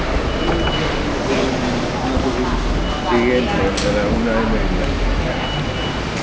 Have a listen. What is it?
Sound effects > Human sounds and actions
20250326 MercatSantAndreu Humans Commerce Quiet Nice
Urban Ambience Recording in collab with Martí i Pous High School, Barcelona, March 2025, in the context of a sound safari to obtain sound objects for a sound narrative workshop. Using a Zoom H-1 Recorder.
Nice, Humans, Commerce, Quiet